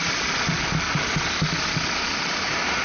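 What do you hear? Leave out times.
Racing kart engines of a slow-moving pack running at low throttle, heard from onboard one of the karts.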